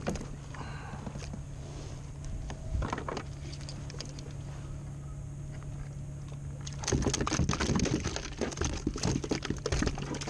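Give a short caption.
Rattling and knocking of handling and gear noise while a channel catfish is landed at the kayak.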